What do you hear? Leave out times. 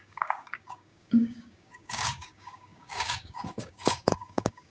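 Bunched young bottle gourd leaves being sliced against the iron blade of a boti, a floor-mounted Bengali cutting knife.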